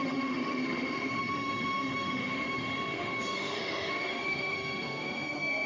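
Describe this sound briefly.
Electric suburban train pulling into the platform and stopping.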